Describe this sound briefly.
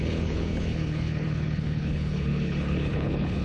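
Honda Rebel 250's single-cylinder engine running steadily at cruising speed, heard from the rider's seat.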